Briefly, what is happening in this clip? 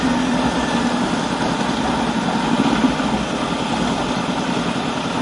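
Honda CB500X's parallel-twin engine heard from the rider's seat: easing off and running low and steady while stopped.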